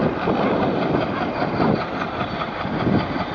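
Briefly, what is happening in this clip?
WDM-3A Alco diesel-electric locomotive, with its 16-cylinder ALCO 251 engine, chugging steadily as it hauls a freight train, its exhaust beating in a fast, even rhythm.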